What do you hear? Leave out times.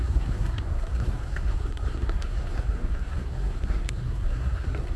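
Steady rain, with scattered sharp drops ticking close to the microphone, over a constant low rumble.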